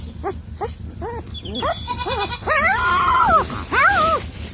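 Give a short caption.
Kangal puppy crying.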